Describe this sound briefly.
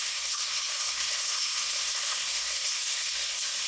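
Rainstick being tipped, its pebbles trickling down inside with a steady, even rain-like hiss and a few faint ticks.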